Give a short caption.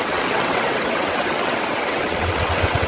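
Steady rain falling on trees and garden foliage, with low rumbles now and then.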